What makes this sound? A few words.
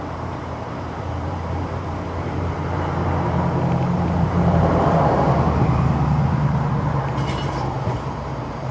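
vehicle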